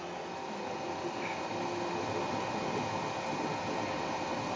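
FDM 3D printer running a print at high speed, its stepper motors whirring and its cooling fans humming in a steady mechanical drone.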